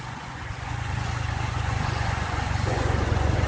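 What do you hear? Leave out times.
Engine of a hired vehicle driving through city traffic, its low rumble rising and falling with speed.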